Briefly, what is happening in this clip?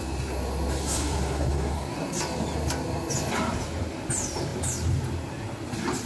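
Steady mechanical din and hiss of factory machinery running.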